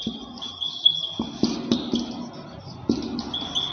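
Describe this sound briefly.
Whiteboard marker squeaking across a whiteboard in a series of short writing strokes, with light knocks as the tip meets the board.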